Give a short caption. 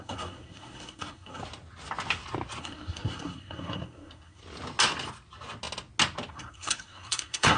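Plastic dash bezel and its wiring connectors on a 1999 Chevy Blazer being pried and wiggled loose by hand.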